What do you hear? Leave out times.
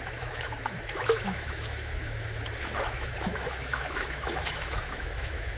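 Stream water splashing softly and irregularly around a child being bathed, over a steady high-pitched whine.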